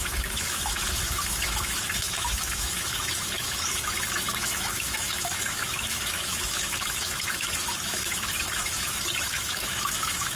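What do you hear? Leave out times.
Water trickling steadily into a koi pond, with a fine continuous splashing crackle.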